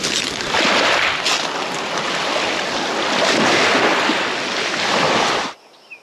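Rushing wind and surf noise on the camera microphone at the water's edge, with two stronger swells. About five and a half seconds in it cuts off to quiet, with a few faint high chirps.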